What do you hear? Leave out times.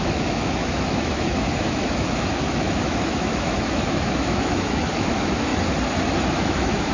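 Whitewater rapids of the Menominee River rushing steadily over rocks and ledges at a flow of about 1800 cfs: a loud, continuous wash of water noise.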